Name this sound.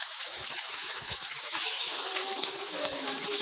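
insects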